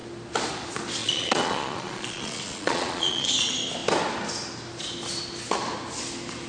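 Tennis rally on an indoor hard court: about six sharp racket-on-ball strikes and ball bounces, roughly one every second or so, with short high squeaks of tennis shoes on the court between them, echoing in a large hall.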